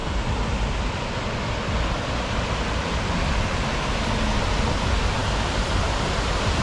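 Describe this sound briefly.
Stream water pouring over a small stone weir into a pool.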